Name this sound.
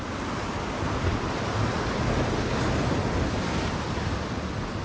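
ocean waves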